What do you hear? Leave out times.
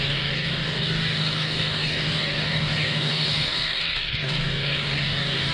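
Logging truck's diesel engine running steadily under way, heard from inside the cab.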